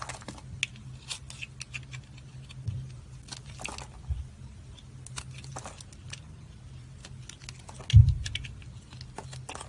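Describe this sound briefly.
Small blade carving thin curls from a bar of soap: scattered short scraping and crackling cuts, with a low hum underneath.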